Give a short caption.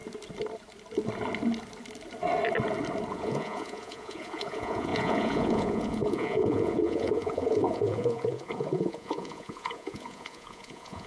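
Underwater sound heard through a camera's waterproof housing while snorkeling.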